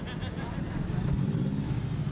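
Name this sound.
car engine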